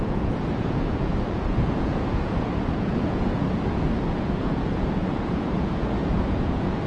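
Steady noise of wind and breaking surf from a stormy Baltic Sea, with wind buffeting the microphone.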